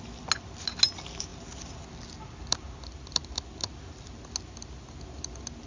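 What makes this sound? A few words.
hand tools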